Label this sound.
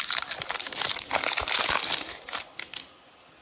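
foil wrapper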